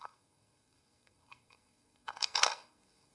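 Plastic pieces of a Ghost Barrel Hedgehog shape-mod 3x3 twisty puzzle clicking and clacking as its layers are turned by hand: a few light clicks, with a louder clatter of clicks about two seconds in.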